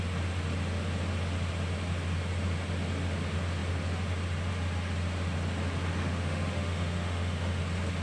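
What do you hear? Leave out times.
Komatsu PC210 LC crawler excavator's diesel engine running steadily as the machine drives off a flatbed truck, a constant low hum with no change in pitch.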